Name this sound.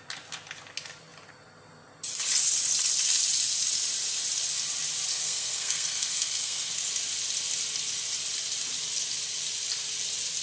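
frying butter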